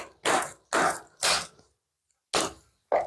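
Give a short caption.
Tarot deck being shuffled overhand, with packets of cards slapped from one hand onto the other.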